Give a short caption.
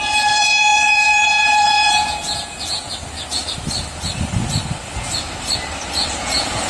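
Horn of the oncoming Geetanjali Express sounded in two steady blasts.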